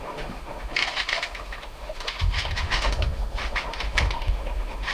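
Yellow Labrador retriever eating from a bowl: rapid, irregular crunching and clicking that starts about a second in.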